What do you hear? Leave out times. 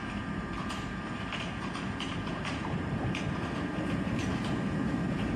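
London Underground Piccadilly line 1973 Tube Stock trains on the move.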